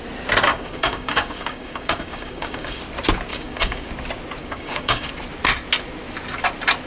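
Irregular clicks and knocks of hands working parts inside an open Macintosh Performa 475 case, tucking the hard drive's ribbon cable and the wiring into place. The sharpest knock comes a little before five and a half seconds in.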